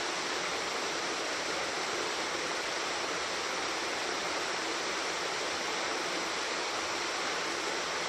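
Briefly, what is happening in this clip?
Steady rushing of a waterfall, an even roar of falling water with no change.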